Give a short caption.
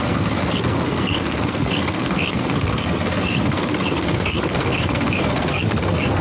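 Bamboo train (norry) running along the rails: its small engine and the clatter of its wheels over the track.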